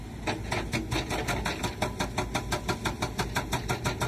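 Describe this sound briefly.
Sumitomo SH130 excavator's diesel engine running under digging load with a fast, even pulsing beat.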